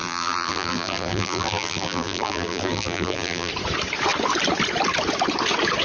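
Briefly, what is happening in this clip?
Water trickling and dripping off a wet fishing long line as it is pulled hand over hand over the side of a wooden boat, with many small irregular drips and taps.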